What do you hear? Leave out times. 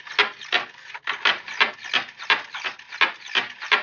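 Homemade insect robot walking on two servo motors.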